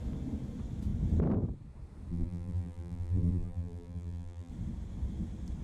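Wind buffeting a GoPro action camera's microphone, a low, gusty rumble that is loudest about one and a half seconds in.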